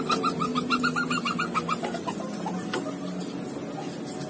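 A bird singing: a quick run of short, evenly repeated notes, about seven a second, that stops about two seconds in. A few faint notes and light clicks follow.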